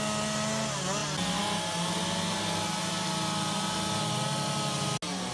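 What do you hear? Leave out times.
Gasoline carving chainsaws running and cutting into a log, engine pitch rising and falling as the throttle and cutting load change, with more than one saw going at once.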